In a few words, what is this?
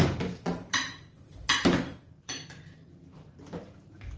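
plastic bottle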